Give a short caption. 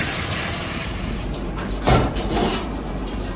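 Kitchen tap running into a steel sink, with splashing and sloshing as food is rinsed in water.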